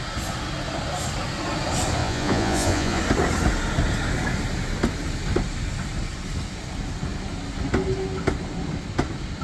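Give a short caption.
Steam train passing close by.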